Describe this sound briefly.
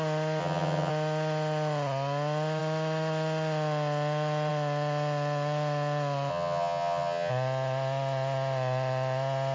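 Two-stroke chainsaw with a 36-inch bar and full-chisel chain running at high revs, cutting through a green hardwood log. The engine note holds steady.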